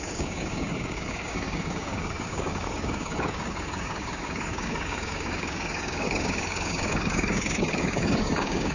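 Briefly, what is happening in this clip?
Diesel engines of two Sonalika tractors working under load as one, with a rotary tiller attached and stuck in wet mud, is towed out by the other.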